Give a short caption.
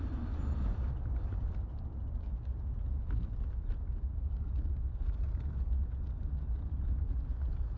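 Wind buffeting the microphone of a mountain bike camera, with tyre noise rolling over pavement.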